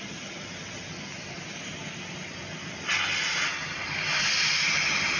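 Gas hissing out of an open pipe of a refrigerator's sealed system as the running compressor blows it through, clearing leftover water from flushing. The hiss is faint at first, jumps suddenly louder a little past two and a half seconds in, and grows stronger again about a second later.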